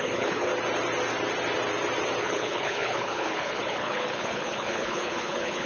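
Steady mechanical drone with a faint low hum, unchanging throughout.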